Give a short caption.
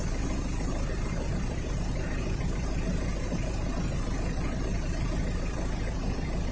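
Steady wind blowing across the microphone, a constant low rumble strong enough to keep a paraglider wing inflated overhead.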